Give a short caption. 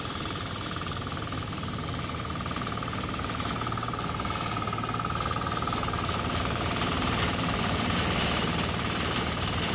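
Small farm tractor's engine running steadily under load while a tow-behind grass chopper cuts tall grass and blows the chopped grass into a mesh trailer, with a steady high whine over the engine's rapid chugging.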